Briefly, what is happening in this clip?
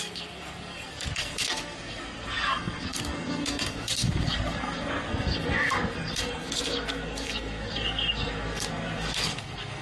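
Scallop shells clicking and clinking as they are handled and moved around in a metal bowl, in many short, irregular knocks. Chickens cluck in the background.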